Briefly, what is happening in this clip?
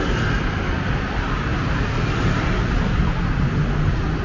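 City road traffic.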